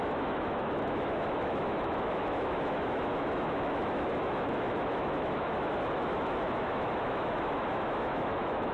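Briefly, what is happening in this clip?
Steady, loud rush of wind and propeller noise on the onboard camera of an RC model Piper L-4 Grasshopper cruising in flight, with no changes in throttle.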